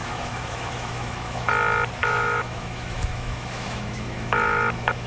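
Telephone ringback tone in a double-ring pattern: two short tones close together, heard twice about three seconds apart, the sign that the call is ringing at the far end. A low steady hum runs under it, and a few clicks come near the end.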